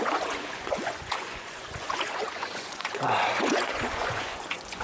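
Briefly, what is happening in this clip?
Canoe paddles dipping and pulling through calm lake water, with splashes and drips.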